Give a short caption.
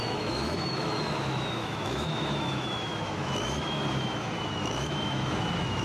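International Harvester hot farm pulling tractor's turbocharged engine running hard under the sled's load.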